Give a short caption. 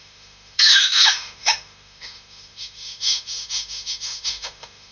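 Baby's high-pitched squeals.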